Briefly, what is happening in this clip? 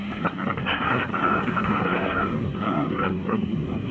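Wind buffeting the microphone over the steady noise of a boat under way on the water, with a constant low hum underneath.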